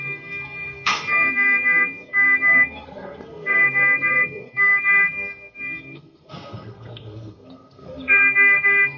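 Bedside patient monitor alarm beeping in trains of rapid, high-pitched pulses, each train under a second long and repeating with short gaps. A sharp click about a second in and a brief rustle past the middle.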